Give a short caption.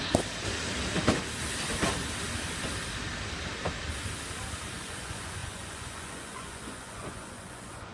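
Train wheels clattering over rail joints and points as the train slows to arrive at a station.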